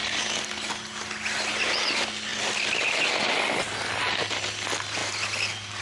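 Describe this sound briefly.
Losi Promoto MX RC motorcycle being driven on loose gravel: its tyres scrabble over the gravel with a faint steady electric hum underneath.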